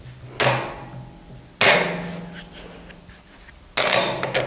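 Steel spacer collar clinking against the steel cutter arbor of a horizontal milling machine as it is handled and slid on: three sharp metallic clinks, each ringing briefly.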